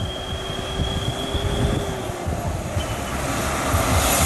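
Ashok Leyland diesel bus accelerating past under load, its engine pouring out black smoke. A thin high whine runs through the first half, and the sound grows louder near the end with a rush of tyre and wind noise as the bus comes alongside.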